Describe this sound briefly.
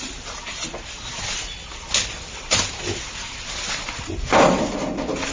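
Leaves rustling as shoots are picked off a climbing vine by hand, with three sharp knocks.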